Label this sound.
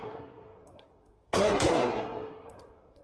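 handgun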